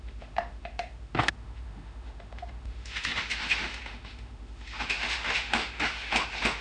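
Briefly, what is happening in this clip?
Plastic shaker bottle of protein powder and water being shaken by hand.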